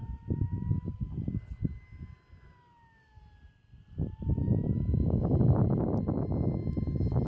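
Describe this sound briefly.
Whine of a small radio-controlled electric aircraft's motor and propeller running on a 4S battery, its pitch gliding up and down as it flies around overhead. Bursts of low wind rumble on the microphone come and go.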